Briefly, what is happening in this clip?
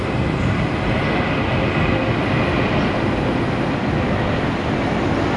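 Airbus A320-232's twin IAE V2500 turbofan engines at takeoff thrust during the takeoff roll: a steady roar with a thin high whine, growing louder as the jet accelerates toward the camera.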